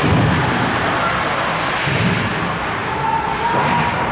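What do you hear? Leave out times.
Ice hockey game sound in a rink: a steady wash of skates scraping the ice and spectators' voices, with several low thumps.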